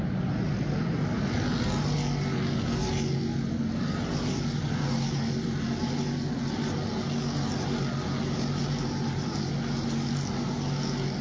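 A field of dirt modified race cars racing around a dirt oval, their V8 engines running loud and steady as the pack passes close by.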